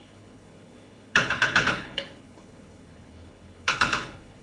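A cooking utensil clinking and knocking against a frying pan as curry is stirred: a quick run of clinks about one and a half seconds in, then a few more short knocks near the end.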